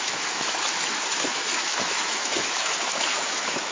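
Shallow water rushing steadily over a concrete low-water crossing, with light splashes as huskies' paws wade through it.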